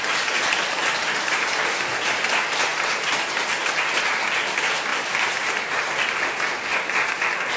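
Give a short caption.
Audience applauding, starting suddenly.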